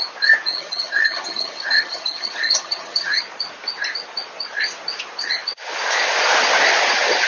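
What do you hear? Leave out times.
Keel-billed toucan calling.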